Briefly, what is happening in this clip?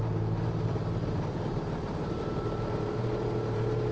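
Dodge M37 military truck's engine accelerating, heard from inside the cab.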